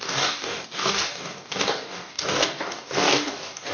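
Serrated bread knife sawing through the crisp crust of a freshly baked rustic loaf, a crunchy rasp with each stroke in steady repeated strokes.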